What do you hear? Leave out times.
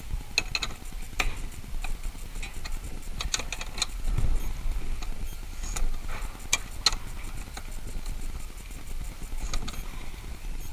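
Steel combination wrench clinking and clicking against nuts at the bottom of a mini dirt bike's front fork as they are turned, in irregular sharp metallic ticks.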